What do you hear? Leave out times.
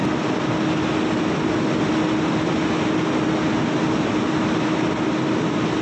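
Steady industrial machinery noise, loud and unbroken, with a constant mid-pitched hum running through it.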